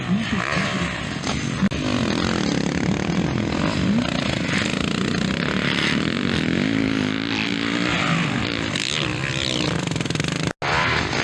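Motocross bike engines revving up and down as riders race over a dirt track, the pitch rising and falling with each throttle change. The sound cuts out for an instant about 10.5 seconds in.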